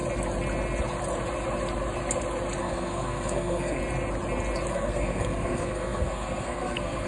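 Aquarium filter running: a steady trickle and churn of water with a faint, even hum beneath it.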